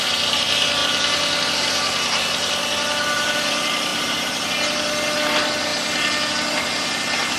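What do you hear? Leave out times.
Antique circular sawmill: the engine-driven blade runs steadily.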